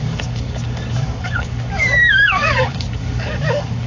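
Newborn pug puppy whimpering: one loud, high, wavering cry about two seconds in that slides down in pitch, with a few short, fainter squeaks around it.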